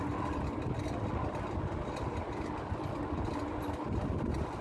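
Street traffic: motor vehicle engines running close by, with a steady engine hum over a fluctuating low rumble.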